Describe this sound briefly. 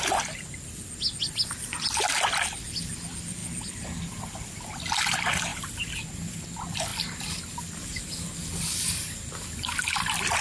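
Splashing in shallow, muddy rice-paddy water, a fish thrashing at the surface.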